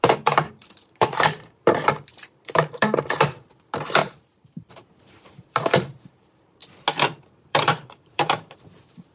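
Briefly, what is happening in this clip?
Glass bottles, jars and plastic containers clinking and knocking as they are set onto refrigerator door shelves and into clear plastic organizer bins: a quick irregular run of light taps and clunks, with a faint low hum underneath for most of it.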